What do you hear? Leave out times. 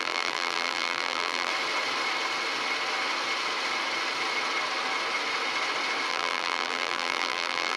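1967 South Bend 13-inch lathe running under power feed while turning down a metal shaft: a steady, noisy machine whine with a couple of fixed high tones over a dense hiss.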